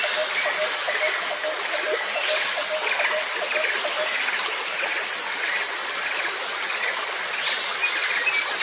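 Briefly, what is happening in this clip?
Steady running, trickling water in a home aquarium, the kind made by a filter's water flow.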